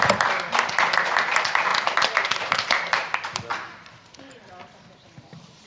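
Applause from a small group of people clapping, dying away about four seconds in.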